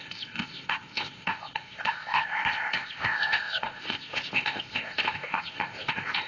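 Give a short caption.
Chickens clucking busily: many short calls in quick succession, with a few longer drawn-out calls among them.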